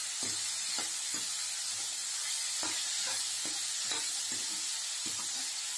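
Steel ladle stirring diced brinjal, ginger and tomato in a large kadai of hot groundnut oil: a steady sizzle broken by quick, irregular scrapes and clacks of the ladle against the pan, a few to the second, as the vegetables are sautéed.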